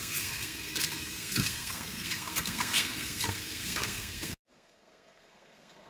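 Plastic bag rustling and crinkling as it is handled, a dense run of small crackles. It cuts off abruptly about four and a half seconds in, leaving near silence.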